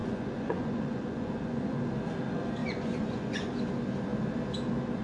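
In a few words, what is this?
knife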